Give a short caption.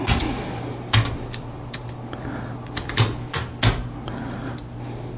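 Casino chips clicking as they are picked up and set down on a craps table, about ten sharp clacks spaced irregularly.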